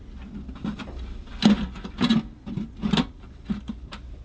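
Metal resonator coverplate of a vintage Dobro clunking and scraping against the guitar's metal body as it is worked loose by hand, with irregular knocks, the loudest under two seconds in. The plate is stuck in place.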